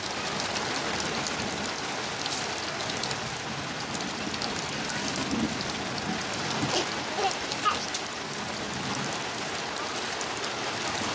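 Steady rain falling on a wet street, with short scrapes and knocks of a steel shovel working a pile of wet cement mix; the sharpest knock comes about seven and a half seconds in.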